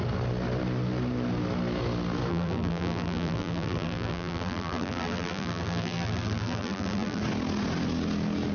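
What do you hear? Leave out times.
Road traffic passing close by: the diesel engines of a bus and heavy trucks hauling excavators, mixed with motorcycles.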